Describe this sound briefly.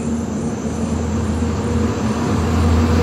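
Crickets trilling steadily for the first part.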